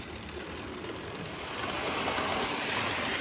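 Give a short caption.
Model class 47 diesel locomotive running along the track: the whir of its electric motor and the running noise of its wheels on the rails, swelling and dipping several times as it moves round the layout.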